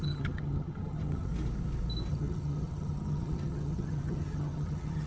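Steady low background hum, with a faint click under half a second in and two short, faint high tones.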